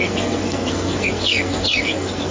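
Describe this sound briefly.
Black Marans chicks peeping: short, high, falling peeps, often two to four in quick succession, over a steady low hum.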